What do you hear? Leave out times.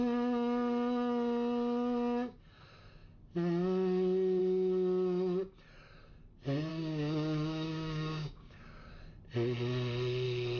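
A brass player's lips buzzing freely without a mouthpiece.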